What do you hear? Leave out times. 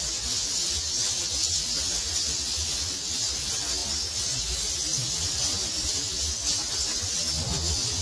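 Dense, steady high-pitched twittering of many swiftlet calls, with an uneven low rumble underneath.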